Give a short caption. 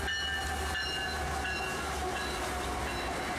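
An approaching train sounding its horn, the horn's pitch sinking slightly as it nears.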